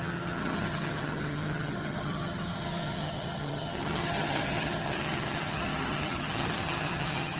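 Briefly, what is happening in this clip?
Mahindra tractor's diesel engine running steadily under load as it strains to haul a straw-laden trolley out of waterlogged mud.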